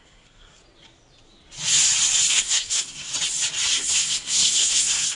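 Water running from a kitchen tap's swivelling multi-mode spray attachment into the sink as a steady hiss, turned on about two seconds in and shut off abruptly near the end.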